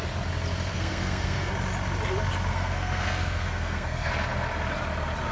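A steady low rumble, with faint voices in the background.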